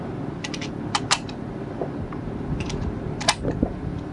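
Rifle magazine being loaded by hand with .308 Winchester cartridges, each round clicking as it is pressed in past the feed lips. About half a dozen sharp clicks come unevenly, a second or so apart, over a steady hiss.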